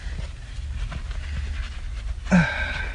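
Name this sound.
handling noise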